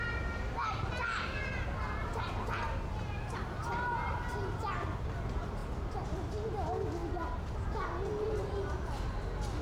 playground ambience, berlin, weinbergspark
Berlin, Germany, 18 July 2011